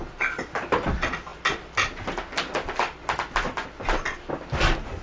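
Bacon frying in a cast iron pan, with irregular sharp pops and crackles of spattering fat.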